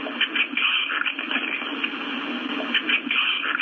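Loud hiss and irregular crackling of an amplified, noise-boosted audio-recorder playback, heard through a television speaker with a narrow, tinny range.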